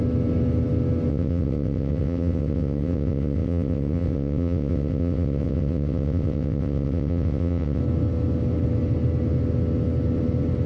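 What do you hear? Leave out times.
Cabin noise inside a Boeing 737-800 climbing out after takeoff: the CFM56-7B turbofan engines' steady drone, a deep rumble with several steady whining tones over it.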